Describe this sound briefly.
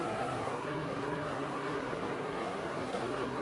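Inside a Sunwin city bus on the move: a steady hum from the bus's drive system and the road, its pitch drifting up and down with speed, with a few short clicks or rattles from the cabin.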